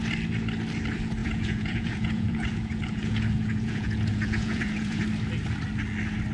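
Ducks quacking, many short calls in quick succession throughout, over a steady low rumble with a constant low hum.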